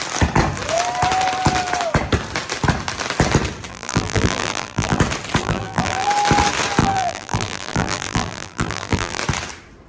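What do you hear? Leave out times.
Ground fireworks cake firing a fast, dense run of pops and crackles.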